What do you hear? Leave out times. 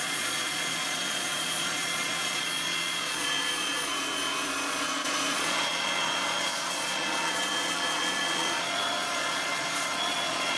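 Homemade belt grinder running, with a steel wood chisel held against the moving abrasive belt and ground: a steady whine of several pitched tones over the hiss of grinding.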